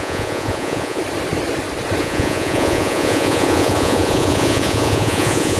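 Atlantic Ocean surf breaking and washing over shoreline rocks, a steady rush that swells to a louder break about halfway through.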